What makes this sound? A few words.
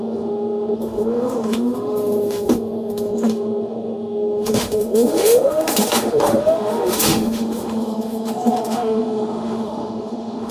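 metal shelving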